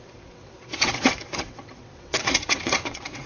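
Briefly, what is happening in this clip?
A plastic dash trim panel being handled and pushed into place under a truck's dashboard.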